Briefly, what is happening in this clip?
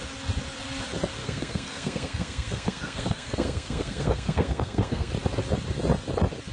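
Heavy anchor chain running over a ship's anchor windlass.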